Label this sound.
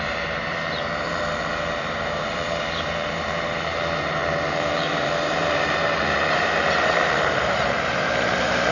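ultralight aircraft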